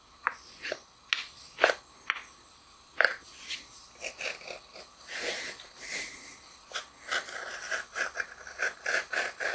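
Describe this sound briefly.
The leather sole edge of a handmade shoe is scraped by hand with a piece of glass, in quick rasping strokes.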